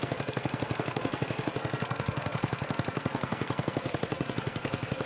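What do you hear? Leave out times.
Gravely garden tractor engine running steadily at close range, a rapid, even exhaust beat.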